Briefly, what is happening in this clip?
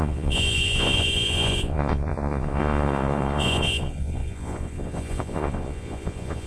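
A motorcycle ridden along a road.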